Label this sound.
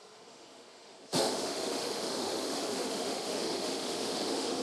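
balloon burner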